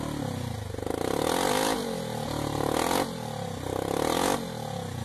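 A vehicle engine accelerating through the gears: three rising pulls, each dropping back in pitch at a shift, about two, three and four and a half seconds in, then running on more steadily.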